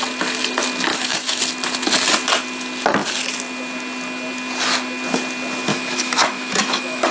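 Crinkling plastic wrap and the handling of a cardboard trading-card box as it is unwrapped and its lid flap opened: a run of scattered crackles, rustles and light taps.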